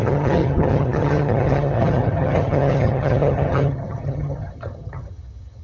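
Washing machine on an 800 rpm spin, the drum rumbling with irregular knocks, then running down and falling quiet about four to five seconds in.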